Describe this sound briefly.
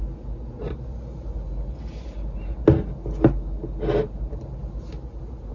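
A flower vase being set down on a desk top.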